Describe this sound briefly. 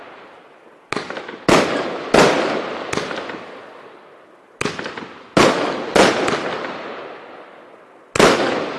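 Jonathans Fireworks 'Showtime' 284-shot firework compound firing aerial shots. Each sharp burst is trailed by a fading crackle.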